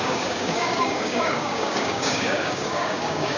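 Indistinct background chatter and general noise of a busy fast-food restaurant dining room, with no voice clear enough to make out words.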